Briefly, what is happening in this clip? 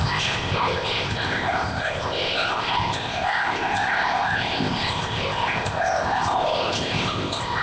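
A basketball bouncing on a hardwood court during play, with crowd and player voices throughout and scattered sharp knocks.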